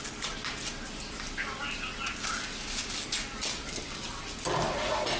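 Small kitchen knife clicking and scraping on raw potatoes being cut and peeled by hand, in scattered short ticks, with a louder knock about four and a half seconds in.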